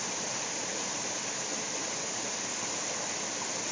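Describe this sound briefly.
Water cascading over rocks.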